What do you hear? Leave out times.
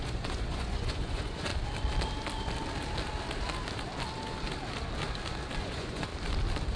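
Roadside spectators at a cycling race shouting, cheering and clapping as riders pass.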